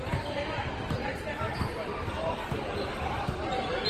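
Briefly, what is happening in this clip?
Basketball game sounds in a large echoing gym: a ball bouncing on the hardwood court amid players' footsteps and voices.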